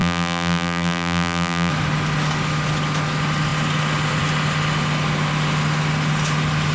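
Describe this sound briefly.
A John Deere 8245R tractor's six-cylinder diesel engine running steadily with a constant low hum as it pulls a Grimme Evo 290 twin-row potato harvester, the harvester's machinery running along with it.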